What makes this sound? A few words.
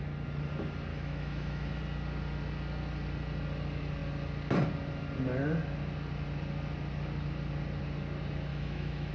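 hammer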